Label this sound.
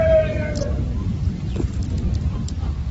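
rooster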